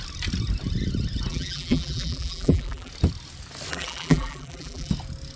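Wind rumbling on the camera's microphone, with about five dull thumps roughly a second apart through the middle.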